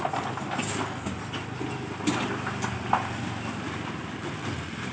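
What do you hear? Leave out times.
Motor traffic passing close by on a narrow road: a car pulling away and a motor scooter riding past, engines running steadily.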